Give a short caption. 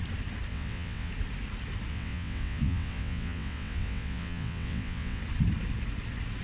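Water cascading down the stone steps of a fountain into a pool, a steady splashing hiss, with a few brief low rumbles.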